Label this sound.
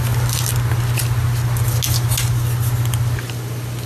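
paper handling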